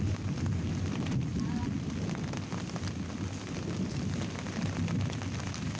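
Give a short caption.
Rain falling on large broad leaves, a steady patter of many small drop taps.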